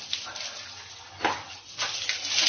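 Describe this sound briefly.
Tap water pouring and splashing onto a tiled washroom floor as a man rinses his mouth and face with cupped hands, with irregular splashes.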